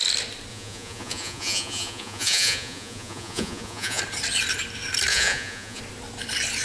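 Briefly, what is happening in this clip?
Neodymium ring magnets clicking and clacking against each other and a metal rod as they are handled and snapped into place, a dozen or so irregular sharp clicks mixed with short scrapes and rubs.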